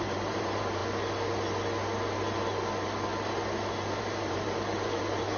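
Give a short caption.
Manual metal lathe running while turning a steel workpiece, a steady machine hum with a faint whine.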